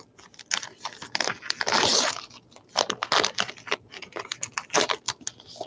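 A 2019 Allen & Ginter baseball card pack's crimped wrapper being crinkled and torn open by hand: a run of sharp crackles, with a longer tear about one and a half seconds in, then the cards rustling as they are pulled out.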